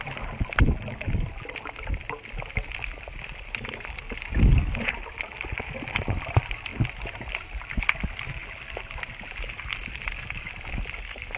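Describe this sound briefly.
Underwater sound from a submerged camera: a steady rush of moving water full of small crackling clicks, with several deep rumbling thumps.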